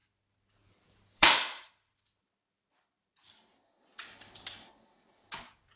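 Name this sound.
air rifle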